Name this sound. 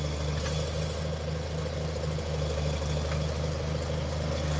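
bulldozer engine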